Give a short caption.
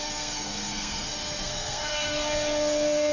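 CNC router spindle running at speed as its bit carves circular grooves into a wooden panel: a steady whine with several overtones over the hiss of the cut.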